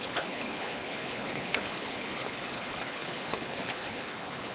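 A few faint, irregular light ticks of a small precision screwdriver working tiny screws into an iPhone 6's metal frame, over a low steady hiss.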